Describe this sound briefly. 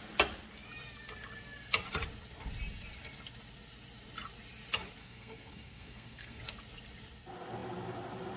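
Wooden spatula stirring diced tomatoes and garlic frying in a nonstick pan: a steady sizzle with many quick knocks and scrapes of the spatula against the pan.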